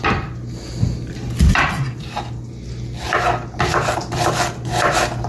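Kitchen knife slicing a sweet onion on a wooden cutting board: several irregular knife strokes, each ending in a sharp tap as the blade meets the board, the loudest about one and a half seconds in.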